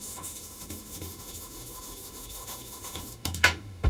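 Kitchen knife blade drawn over the wet 1000-grit side of a combination water stone, a steady soft rasping with little pressure: the fine honing stage that takes off the burr. Near the end, a few sharp knocks and a low thump.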